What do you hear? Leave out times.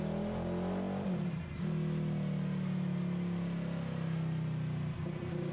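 Single-cylinder four-stroke Honda CRF450 engine in a TRX450 quad, running on a roller dyno. It runs steadily.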